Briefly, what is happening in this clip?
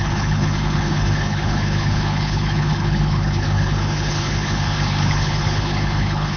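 Massey Ferguson GC1710 compact tractor's three-cylinder diesel engine running steadily as the backhoe digs.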